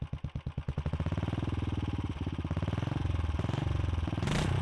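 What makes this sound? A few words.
motorcycle exhaust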